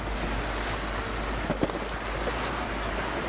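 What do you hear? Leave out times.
UAZ Patriot off-roader driving through flooded, muddy ruts, heard from inside the cab: a low engine rumble under a steady wash of water and mud splashing around the wheels.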